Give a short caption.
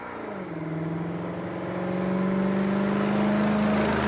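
1957 Ford Thunderbird E-Code's 312 cubic-inch V8 with dual four-barrel carburetors, accelerating along the road.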